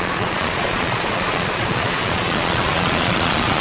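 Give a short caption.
Steady rushing of a small, wide waterfall: spring water pouring out through gaps in mossy rock and splashing down.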